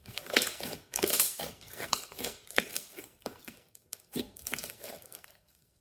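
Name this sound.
slime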